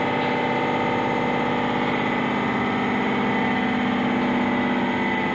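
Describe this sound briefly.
Hydraulic power unit of a 600 kN computerised servo-controlled universal testing machine running with a steady, unchanging hum while the tensile specimen is preloaded.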